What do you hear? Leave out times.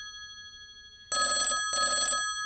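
Telephone ringing in a double-ring pattern.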